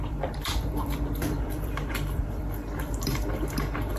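A few light, sharp clicks of metal forks against plates while eating, one less than a second in and two more a little after three seconds.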